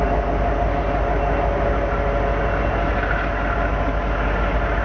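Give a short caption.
Several diesel freight locomotives of a Norfolk Southern train passing close by: a steady heavy engine rumble with droning tones running over it.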